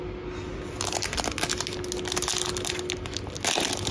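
Foil wrapper of a Donruss football card pack crinkling as it is handled, starting about a second in, then ripped open in a loud tear near the end.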